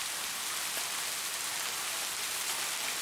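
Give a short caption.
Steady rain falling.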